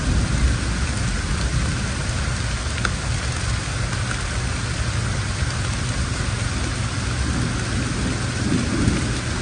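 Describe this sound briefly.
Steady rain falling.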